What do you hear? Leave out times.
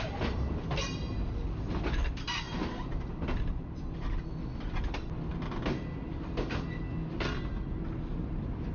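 Passenger train wheels rolling over points and rail joints as the train crosses from one main line to the other. A steady low rumble is broken by irregular sharp clacks and knocks throughout.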